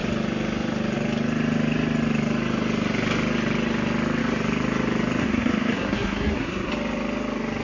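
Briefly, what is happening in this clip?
Walk-behind petrol rotary lawn mower running while cutting grass, a steady engine note that wavers slightly in pitch as it is pushed along.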